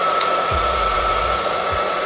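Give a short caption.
Handheld hair dryer running steadily, blowing into a cut plastic bottle that holds a lock of hair, a continuous rush of air with a steady high whine.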